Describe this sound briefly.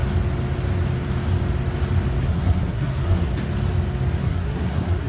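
Steady low mechanical hum with a faint constant tone, the running noise of the room's machinery.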